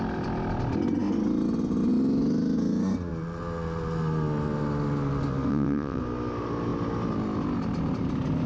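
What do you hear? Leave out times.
Yamaha YZ125 two-stroke single-cylinder dirt bike engine.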